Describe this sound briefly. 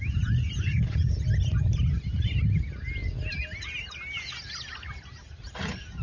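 A chorus of bird calls, many quick chirps and squeals overlapping, over an uneven low rumble.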